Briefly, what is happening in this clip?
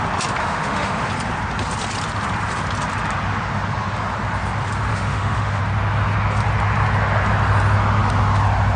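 Steady road traffic from a busy street.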